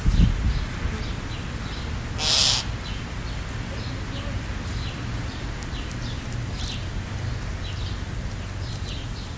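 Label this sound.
crow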